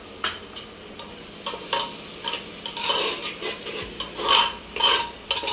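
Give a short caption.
Onions and spice paste frying in an aluminium pressure cooker with a steady sizzle and a few isolated clinks.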